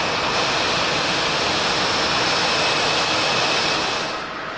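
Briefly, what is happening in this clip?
Airbus A330-900 jet engines roaring on the landing rollout just after touchdown, the noise building and holding loud as the airliner decelerates, typical of reverse thrust.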